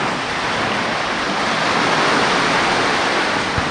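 Sea surf washing in at the shoreline, a steady rush of water, with two short knocks near the end from a blade chopping on the wooden table.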